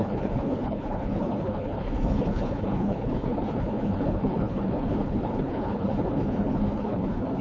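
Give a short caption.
Steady engine and tyre noise of a car driving along a road at a constant pace.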